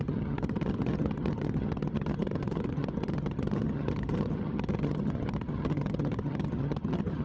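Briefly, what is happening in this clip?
Aerial fireworks display by Itria Fireworks: shells launch and burst in quick succession in a continuous, dense barrage of bangs and crackle.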